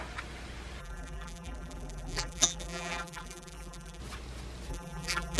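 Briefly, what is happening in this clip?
Utensils tapping and clinking against a ceramic bowl and frying pan as curry is served over rice, mostly metal chopsticks on the bowl.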